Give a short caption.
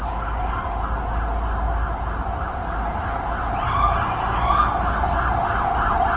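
Low city traffic rumble.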